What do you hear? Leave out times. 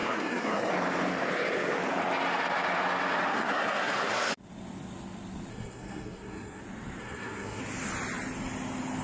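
Diesel bus engines.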